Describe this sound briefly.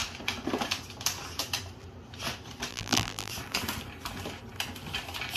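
Rapid, irregular clicking and scratching of a small dog's claws on the plastic floor of a pet carrier as the dog moves about inside.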